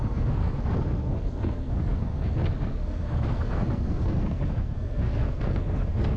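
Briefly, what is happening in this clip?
Steady, heavy wind buffeting on the microphone of a moving motorcycle, with rough gusts throughout.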